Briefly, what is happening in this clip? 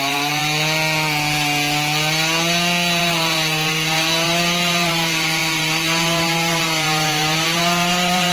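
Small two-stroke chainsaw running at high revs while its chain cuts into a wooden block, the pitch wavering as the load changes.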